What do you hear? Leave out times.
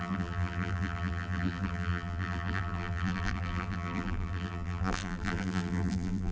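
Small engine of an open roll-cage off-road buggy running steadily while it is driven.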